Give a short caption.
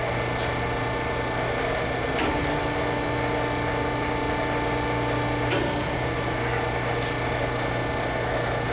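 Swisher Mark V vertical-spindle surface grinder running in its automatic cycle: a steady motor hum, with a tone that switches on and off as the grinding head sweeps back and forth.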